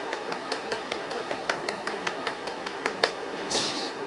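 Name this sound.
hand clap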